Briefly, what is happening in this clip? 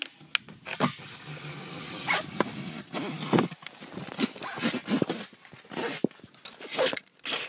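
Knife slicing through the PVC fabric of an inflatable boat's tube, in short, irregular, rasping strokes with small clicks.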